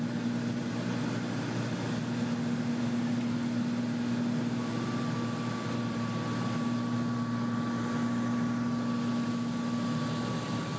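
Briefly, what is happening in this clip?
Light propeller aircraft's engine droning steadily, heard from inside the cabin on approach to land.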